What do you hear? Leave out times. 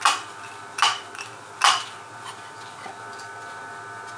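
Hard PVC plastic parts clicking and knocking as they are handled and fitted together.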